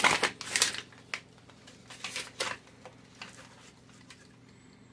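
Crinkling and tearing of a refrigerated biscuit can's spiral-wound cardboard and paper wrapper as the split tube is pulled apart. The crackles are thickest in the first second, come in a few sparser bursts up to about three seconds in, then stop.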